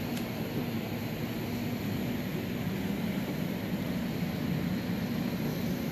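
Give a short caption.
Steady, even drone of a CNC router's extraction equipment running: a two-bag dust collector and vacuum pump.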